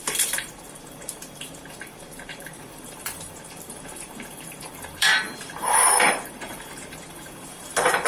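A metal ladle knocking against the steel pot and the plastic funnel, with a short scrape and pour just after the loudest knock about five seconds in, as thick hot pepper-tomato sauce is ladled into a glass jar; another brief clatter near the end.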